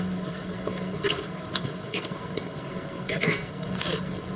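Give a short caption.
A metal spoon clinking against a ceramic plate and a small glass bowl while sambal is served and eaten, in scattered sharp clinks.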